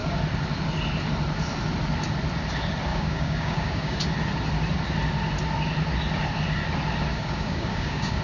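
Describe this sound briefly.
Tohoku Shinkansen E2 series train running, heard inside the passenger cabin: a steady low rumble.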